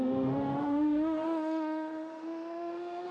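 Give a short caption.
BMW M1 Procar's 3.5-litre M88 straight-six racing engine driven hard, its pitch climbing again and again as it pulls through the gears, breaking at each shift and dropping sharply on lifts and downshifts.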